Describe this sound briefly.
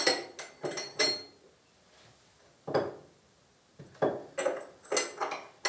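Ceramic mugs and crockery clinking and knocking as they are handled and set down on a kitchen counter: a string of sharp knocks, each with a short ring, coming in clusters.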